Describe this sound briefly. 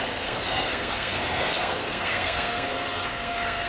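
Jet engines of a climbing Garuda Indonesia Boeing 777 at takeoff power: loud jet noise with a whining tone that slowly falls in pitch.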